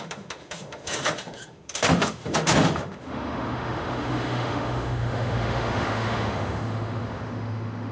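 Clicks of the latch on a sheet-metal door, then the door banged shut hard with several rattling bangs about one and a half seconds in. After that comes a steady low hum of city traffic.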